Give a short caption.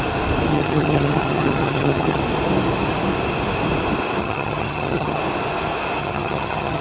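Distant thunder rumbling.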